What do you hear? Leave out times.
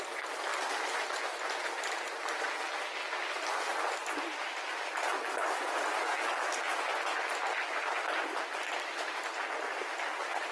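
Bicycle tyres crunching over a gravel path inside a tunnel: a steady dense crackle with many small clicks and rattles, a few sharper knocks among them.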